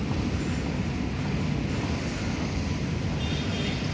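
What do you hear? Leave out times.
Freight train of loaded BFNV steel-coil wagons rolling past: a steady, continuous rumble of wheels on rail.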